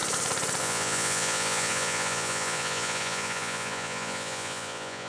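Small gas engine of a Smart off-road go-kart running with a rapid, even firing beat, fading steadily as the kart drives away.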